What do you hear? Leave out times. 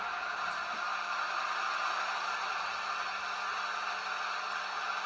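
A model locomotive's LokSound sound decoder plays a Napier Deltic diesel engine sound through its small onboard speaker.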